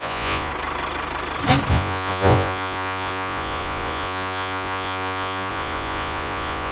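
Tractor engine idling steadily with a fast low chug. A few knocks come about one and a half seconds in, and two bursts of hiss follow around two and a half and four and a half seconds in.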